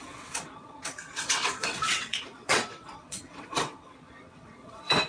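Kitchen handling sounds: scattered clinks and knocks of dishes and utensils at the counter and sink, with a plastic bag rustling about one and a half seconds in. Two sharp knocks near the end are the loudest.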